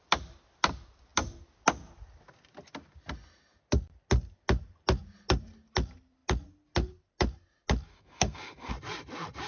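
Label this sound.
hand saw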